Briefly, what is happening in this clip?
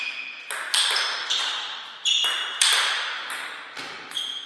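Celluloid-type table tennis ball clicking off the paddles and the table.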